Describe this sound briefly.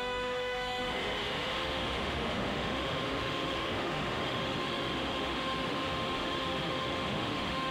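Onboard sound from an AXN model airplane in flight: the steady whine of its electric motor and propeller over loud wind rush on the camera.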